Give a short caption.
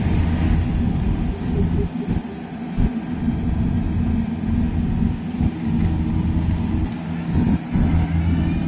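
Yanmar 70GV rice combine harvester cutting and threshing: its diesel engine and threshing machinery make a steady, loud drone with a constant low hum.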